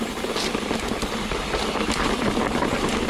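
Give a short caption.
Mountain bike rolling down a dirt trail: steady tyre noise over dirt and debris, with a stream of small clicks and rattles.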